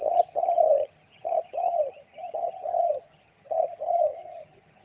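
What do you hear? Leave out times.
A wild spotted dove giving its fierce 'gù' bowing coo.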